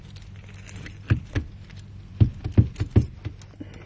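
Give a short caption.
Car keys jangling, with irregular rattles, clicks and knocks from handling in the car.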